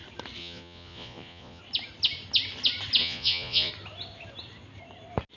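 A bird calling: a quick run of about seven sharp, high, falling notes, roughly three a second, then two fainter ones.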